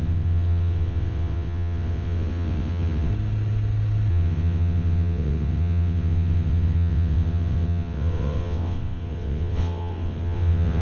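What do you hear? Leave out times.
Turboprop engines and propellers of a small twin-engine airliner heard from the cockpit on final approach.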